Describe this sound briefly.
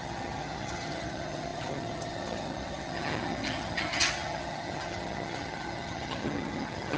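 Low, steady barn background.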